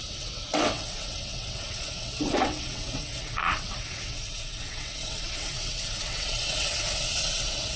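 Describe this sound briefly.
Cooking at a stainless steel pressure cooker: a steady hiss with a few sharp knocks.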